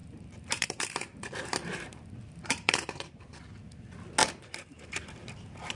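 Tech Deck fingerboard clacking and tapping on a hard counter: irregular sharp clicks, some single, some in quick clusters.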